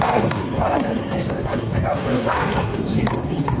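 Paddleball rally: wooden paddles hitting a Big Blue rubber ball and the ball striking a concrete wall, a string of sharp knocks, with people talking in the background.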